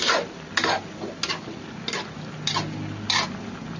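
Pork intestines being stirred in a large metal wok: a utensil scrapes the pan about six times, roughly every 0.6 seconds, over a steady sizzle of frying.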